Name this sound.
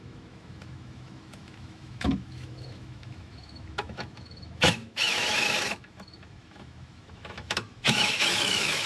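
cordless drill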